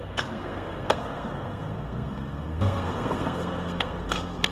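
Steady low rumble of street traffic with sharp skateboard clacks: the deck's tail popping and the board knocking on concrete, a few at the start and a quick cluster near the end as the board is flipped over a metal rack.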